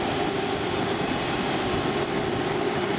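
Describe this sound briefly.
Airbus A330-200's twin turbofan engines running at low taxi power as the jet rolls past on the ground: a steady, loud jet noise with a constant low hum underneath.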